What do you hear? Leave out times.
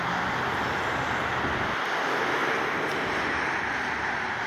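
Steady road traffic noise from highway vehicles.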